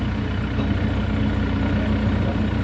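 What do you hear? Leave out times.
Heavy truck's diesel engine running steadily.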